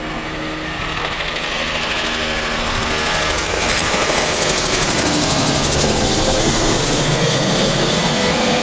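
A low-flying crop-spraying helicopter fitted with spray booms passes overhead. Its rotor beat and engine grow louder to a peak midway, then the pitch drops as it moves away.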